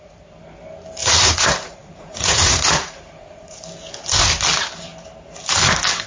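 Chef's knife chopping through romaine lettuce on a wooden cutting board: five bursts of crisp, crunchy crackling, about one every second and a half, as the blade cuts the leaves against the board.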